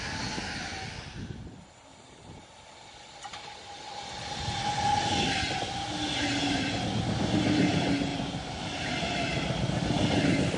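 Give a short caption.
Three electric passenger trains pass at speed one after another, with wheel and rail rumble: first a PKP Pendolino high-speed train.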